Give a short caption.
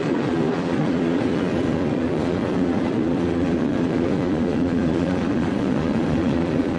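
Freight train cars (covered hoppers and gondolas) rolling steadily past at close range, with a loud rumble of wheels on rail and a steady hum.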